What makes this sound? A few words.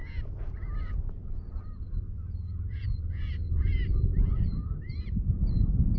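honking calls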